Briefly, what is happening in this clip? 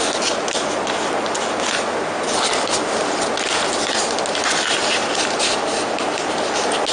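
Origami paper being folded and creased by hand: scattered crisp rustles and crackles.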